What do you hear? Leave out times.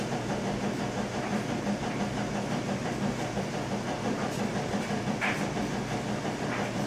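Steady electrical hum over a constant hiss, with a few faint clicks scattered through.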